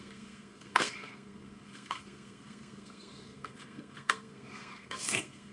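A handful of small, separate clicks and knocks of objects being handled, the sharpest about half a second in and a longer rattle near the end, over a faint steady hum.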